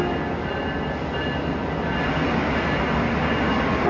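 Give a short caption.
Amtrak passenger train's air horn sounding two long blasts.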